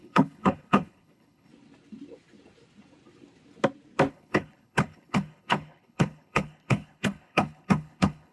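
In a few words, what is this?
wood strikes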